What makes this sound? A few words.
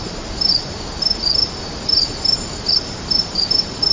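cricket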